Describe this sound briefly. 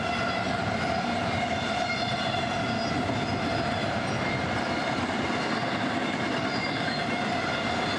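Double-stack container train rolling past close by, its wheels and well cars rumbling on the rails, with a steady high ringing tone over the rumble.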